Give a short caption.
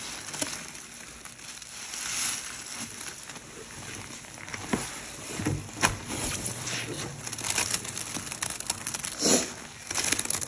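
Gloved hands squeezing and mashing a sponge through thick wet white cleaning-powder paste and foamy water: irregular wet squelching and crackling foam, with sharp clicks scattered throughout.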